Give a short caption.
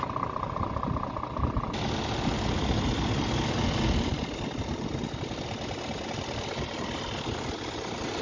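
Scania R tractor unit's inline diesel engine idling steadily, heard close up at the open engine bay.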